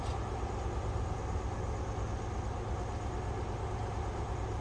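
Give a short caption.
Engine of a vintage Ruston Bucyrus cable-operated excavator running steadily.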